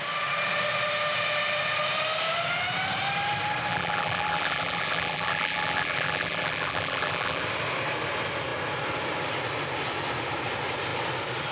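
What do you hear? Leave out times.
Jet airliner engines spooling up to takeoff thrust.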